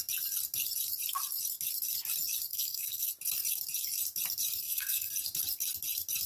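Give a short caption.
Metal fork beating raw eggs in a glass bowl: a fast, steady clicking and scraping of the fork against the glass, with an occasional short ringing clink.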